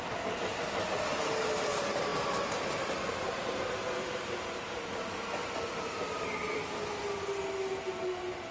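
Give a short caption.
Seibu 20000 series electric train with a Hitachi three-level IGBT VVVF inverter, its inverter and traction-motor whine falling steadily in pitch as the train slows to a stop.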